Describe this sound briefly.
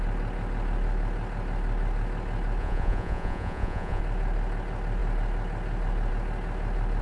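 Cummins DMF14HZ diesel engine of a JR KiHa 47 diesel railcar idling steadily, its level rising and falling in a slow, regular beat.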